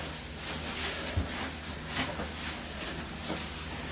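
Dry pine wood shavings rustling as they are poured from a plastic scoop into a plastic tub and spread by hand.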